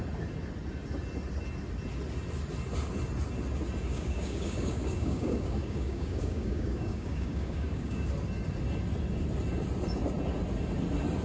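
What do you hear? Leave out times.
Freight train's tank cars and covered hopper cars rolling past: a steady, loud noise of steel wheels running on the rails.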